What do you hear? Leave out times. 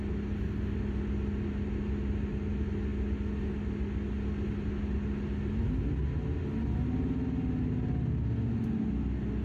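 Class 158 diesel multiple unit heard from inside the carriage.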